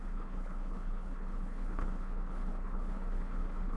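Steady low machine hum with a faint hiss, holding one unchanging pitch throughout.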